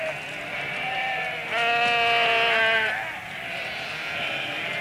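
A flock of sheep and goats bleating, several calls overlapping, with one long, loud bleat lasting over a second about two seconds in.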